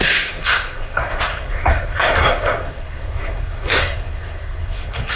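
A sharp click, then a string of lighter clicks and knocks spaced about a second apart, from small parts being handled and fitted at a motorcycle's handlebar.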